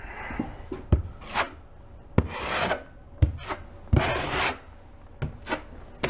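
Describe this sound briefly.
Putty knife scraping across drywall as it spreads and smooths quick-setting joint compound into large holes. About ten separate strokes come at uneven intervals, with a few sharp clicks where the blade meets the wall.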